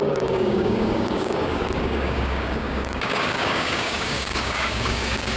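Loaded tipper truck driving past: engine running, its note falling over the first second or so, with the body rattling and a low rumble. A sharp crack comes about three seconds in.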